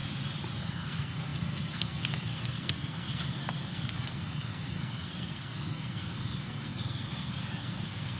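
Steady outdoor background noise: a low rumble with a faint high, even hum above it. A few small sharp clicks come about one and a half to two and a half seconds in.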